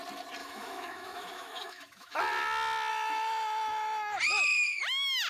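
A man's loud, long, drawn-out wail held at a high pitch, breaking off near the end into a few quick rising-and-falling cries before stopping abruptly. Before the wail there is a noisier rushing stretch.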